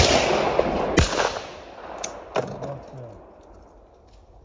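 Over-and-under shotgun firing at a clay target: one sharp, loud report about a second in, fading out over the next second. A few light clicks follow, as of the action being opened.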